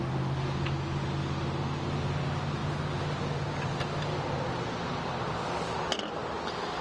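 Steady engine noise over a loud, even rush, with a low hum that fades out about five seconds in.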